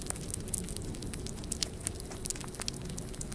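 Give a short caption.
Small pet's mouth noises close to the microphone: irregular soft clicks and crackles over a low rumble.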